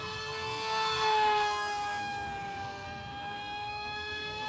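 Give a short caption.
Tiny 8 mm electric motor spinning a direct-drive prop on a micro foam delta wing: a steady high whine with many overtones.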